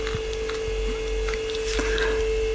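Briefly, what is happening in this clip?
A steady hum at one pitch.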